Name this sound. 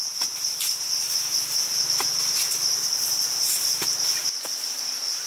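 insects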